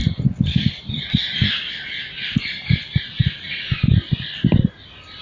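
Wet squelching of hands squeezing the water out of boiled bathua (lamb's quarters) leaves: a string of short, soft squishes, the strongest near the end. Birds chatter and squawk in the background for most of the time.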